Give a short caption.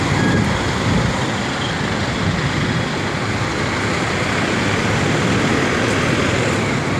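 Street traffic at a town intersection.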